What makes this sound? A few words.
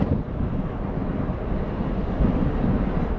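wind noise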